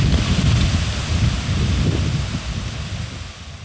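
Wind buffeting the microphone, a low rumble with a faint hiss above it, fading away steadily toward the end.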